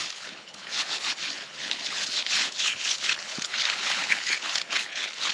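Flexible fillet knife cutting a crappie fillet: soft, irregular scraping and crackling.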